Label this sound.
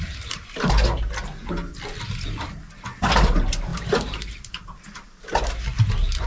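water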